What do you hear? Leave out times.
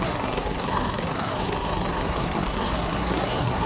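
Go-kart engine running hard.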